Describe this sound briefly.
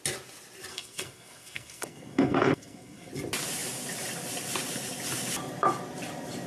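A wooden spatula stirring and scraping strawberries in a glass bowl, with repeated clinks and knocks of glassware and dishes.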